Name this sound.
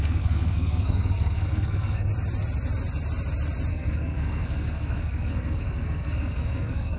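car engine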